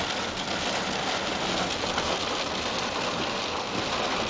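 Heavy rain falling steadily on a car, heard from inside as an even hiss.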